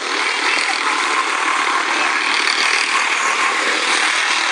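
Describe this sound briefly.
Quarter midget race cars' small single-cylinder engines buzzing at high revs as several cars lap a short paved oval.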